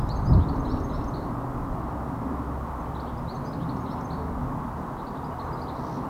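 A small bird singing outdoors in three short phrases of high chirps, over a steady low background rumble. There is a single bump about half a second in.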